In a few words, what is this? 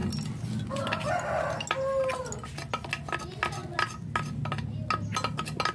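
rooster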